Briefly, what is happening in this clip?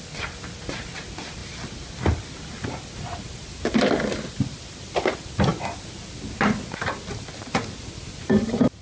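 Scattered knocks and clicks of a plastic food container and a mini fridge being handled.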